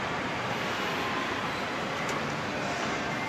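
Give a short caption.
Steady, dense din of a busy indoor amusement park: ride and crowd noise blended into one continuous wash, with a few faint held tones through it.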